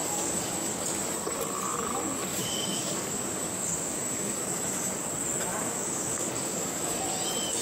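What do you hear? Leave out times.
Steady high-pitched drone of forest insects.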